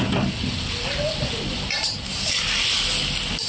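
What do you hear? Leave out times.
A metal ladle scrapes and knocks irregularly against an aluminium wok as squid and bok choy are stirred in a shallow sauce. A steady sizzle runs underneath.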